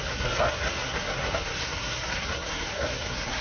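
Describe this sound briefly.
Steady low hum of a large store's background noise, with faint voices coming and going over it.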